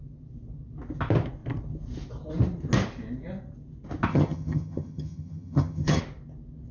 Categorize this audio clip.
Sound effects > Objects / House appliances